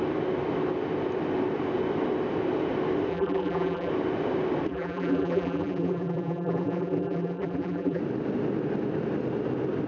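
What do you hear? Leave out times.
Steady cabin noise of a jet airliner in flight: rushing airflow and engine drone.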